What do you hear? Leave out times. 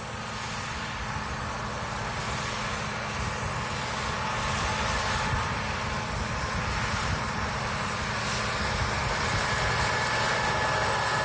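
Farm tractor engines working under load as they pull tillage implements across a field, getting louder as they come closer.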